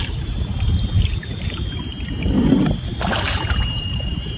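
Water lapping and sloshing against a kayak's hull over a low wind rumble on the microphone, with a louder swish of water from about two and a half to three and a half seconds in.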